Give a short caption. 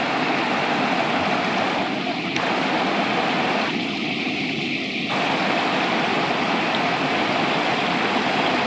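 Shallow rocky river rushing over small rapids and cascades: a steady, even rush of water.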